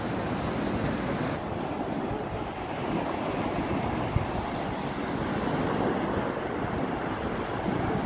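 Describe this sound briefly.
Small surf breaking and washing up a sandy beach in a steady hiss, with wind rumbling on the microphone.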